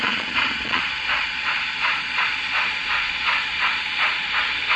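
Steam-locomotive chuffing from the DCC sound decoder of an N-scale Union Pacific 844 steam locomotive model running forward: an even, hissing chuff about three times a second.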